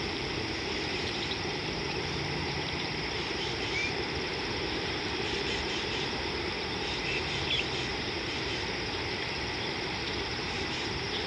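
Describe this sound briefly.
Outdoor bush ambience: a steady hiss and low hum, with faint high trills and a few short chirps.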